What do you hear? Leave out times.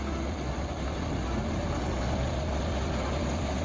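Hino 500 concrete mixer truck's diesel engine running steadily as the truck drives slowly past, a deep, even engine sound with no change in pace.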